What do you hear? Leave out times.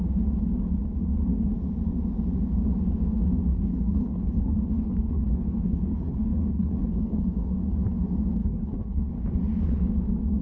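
Wind buffeting the microphone of a bike-mounted camera, with a steady low rumble of road-bike tyres rolling on asphalt at speed.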